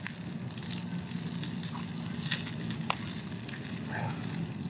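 Wood campfire burning with occasional sharp pops and crackles, and turkey sizzling on a grill grate over the flames.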